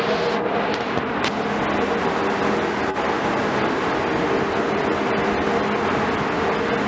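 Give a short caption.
Steady drone of the ferry's engines and machinery heard on the enclosed car deck: a constant rumble with a couple of low steady hum tones.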